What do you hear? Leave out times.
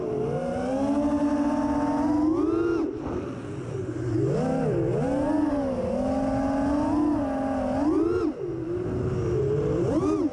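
Brushless motors of a 5-inch FPV quadcopter (T-Motor Velox 2207.5 2550kv spinning Gemfan Hurricane 5143 props) whining in flight over a rough rushing noise. The pitch mostly holds steady.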